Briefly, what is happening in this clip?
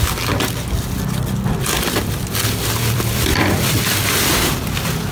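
Plastic bubble wrap crinkling and rustling as it is handled and cut open with a kitchen knife, with a few sharper crackles.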